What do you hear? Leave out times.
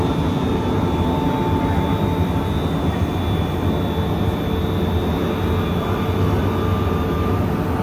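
Electric motors of a Krüsi CM 40 log-home milling machine running steadily, giving a continuous hum with faint whining tones.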